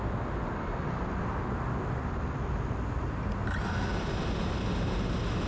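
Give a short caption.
Brushless motors of a GEPRC CineLog 35 FPV cinewhoop drone, heard through its onboard camera's microphone.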